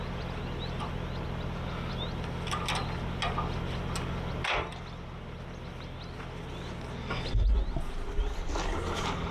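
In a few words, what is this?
tie-down hooks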